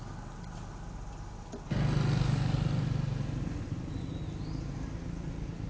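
An engine running steadily in the background, jumping louder about one and a half seconds in and easing back down. A few short bird chirps over it.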